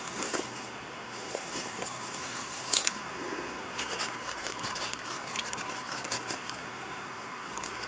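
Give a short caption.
Pen writing on lined notebook paper: quick, continuous scratchy strokes.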